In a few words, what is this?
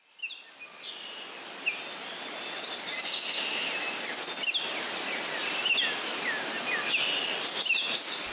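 forest birds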